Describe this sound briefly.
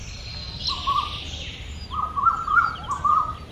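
Farm ambience.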